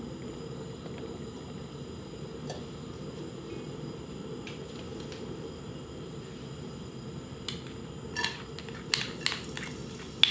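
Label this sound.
knife chopping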